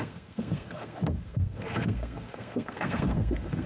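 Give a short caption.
A small outboard motor on a sailboat being started.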